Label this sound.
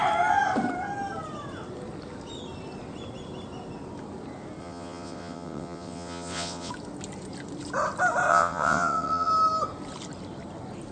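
rooster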